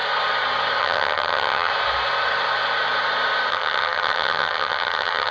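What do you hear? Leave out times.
Sampled air-compressor sound from a Zimo sound decoder in a model electric locomotive, cut in at random after brake release.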